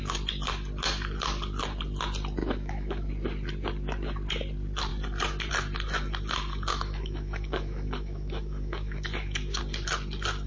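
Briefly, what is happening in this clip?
Close-miked mukbang chewing of crisp fried samosas and raw green chillies.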